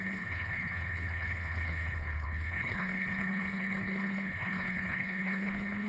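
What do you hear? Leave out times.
SYM Quadlander 300 ATV engine running while riding.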